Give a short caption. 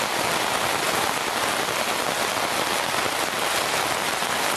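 Heavy monsoon rain falling steadily, a dense even hiss of rain hitting the ground and foliage.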